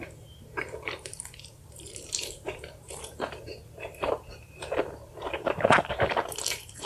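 Slurping and chewing of Nongshim black bean ramen noodles, heard close up: a dense run of short sticky mouth sounds, loudest about five and a half seconds in.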